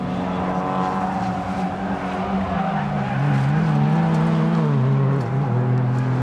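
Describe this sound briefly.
Several Fiat Seicento rallycross cars racing, their engines revving up and falling back through gear changes, with tyres skidding on the loose surface.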